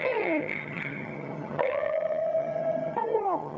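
Peking opera dan-role falsetto voice, from a male performer, delivering a drawn-out line. There is a short phrase that swoops up and falls away, a long held note about halfway through, then a falling glide near the end.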